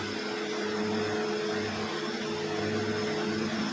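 Shop vacuum running steadily, a low hum over an even hiss.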